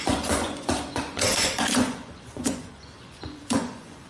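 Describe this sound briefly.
Industrial single-needle sewing machine stitching denim in short spurts.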